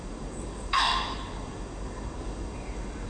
Fen Covert, Suffolk, UK - Evening phesants and buzzard; the woodland darkens
A damp, chilly January evening - pheasants squabble before roost, crows chat to each other and a buzzard mews overhead
Halesworth, UK, January 2018